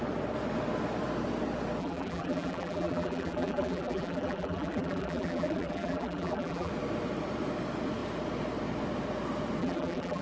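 Steady city street noise: traffic passing over a constant mechanical hum with one unchanging droning tone.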